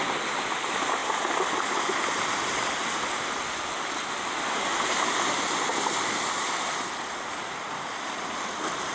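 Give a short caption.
Sea surf washing in over a pebble beach, a steady rush of water that swells and eases in slow surges.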